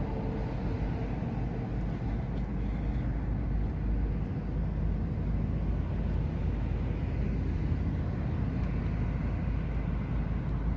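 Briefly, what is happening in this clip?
Steady rumble of road traffic in the open air.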